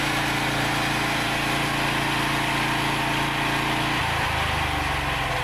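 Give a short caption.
Small gasoline engine driving a portable band sawmill runs steadily under load as the band blade saws through a tree stump.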